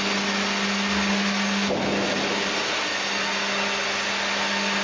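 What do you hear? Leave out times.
Fimaksan Fi.120 tandem band saw running and ripping a log fed on a hydraulic carriage: a steady machine hum under dense sawing noise.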